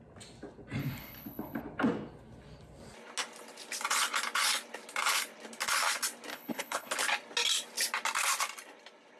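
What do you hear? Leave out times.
Short bursts from a cordless impact driver running out the timing belt cover bolts, with metal clinking and clattering as bolts and parts are handled.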